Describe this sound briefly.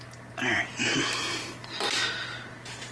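Handling noise of a naked camera and its plastic mount on a drone: light scrapes and rubbing.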